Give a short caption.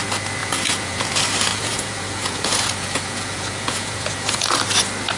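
Scattered small clicks and handling noises from a Sony NEX-6 mirrorless camera fitted with a Cactus V5 wireless trigger being handled.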